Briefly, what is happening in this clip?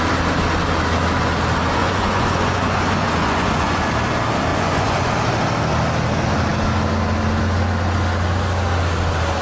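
Big Fendt tractors' diesel engines running steadily under load while pulling a soil-levelling board across ploughed ground, with a hiss of soil and wind over the engine note. The engine sound changes abruptly a few times as one tractor gives way to another.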